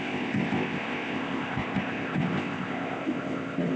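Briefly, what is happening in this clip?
Electric commuter train pulling into the station platform.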